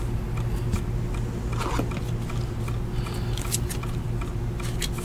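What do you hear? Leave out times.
Trading cards being flipped through and slid against one another by hand: faint, scattered clicks and rustles over a steady low hum.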